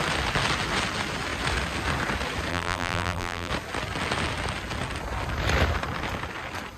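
Wind rushing over the microphone of a Yamaha R15 travelling at about 90 km/h, drowning out the engine. A brief louder gust comes about five and a half seconds in, and the rush eases off near the end.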